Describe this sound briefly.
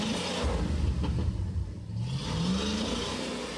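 Ford F-series pickup's engine idling.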